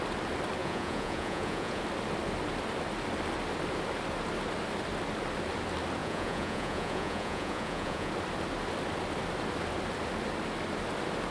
埔里鎮桃米溪, Puli Township - Stream sound
Stream sound, Bird sounds
Zoom H2n MS+XY
Puli Township, 水上巷, 26 March 2016